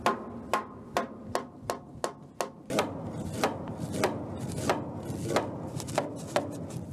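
Repeated hammer blows on a timber door-frame member, about two a second at first, then slower and uneven, dying away near the end: knocking a tenon joint loose to pull the frame apart.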